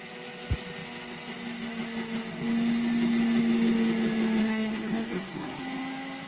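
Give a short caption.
Cordless drill boring 3/32-inch pilot holes for screws into wood.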